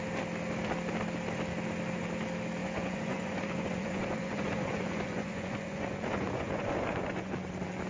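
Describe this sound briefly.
Gyrocopter engine and propeller droning steadily in flight, with wind rushing over the open cockpit and the microphone.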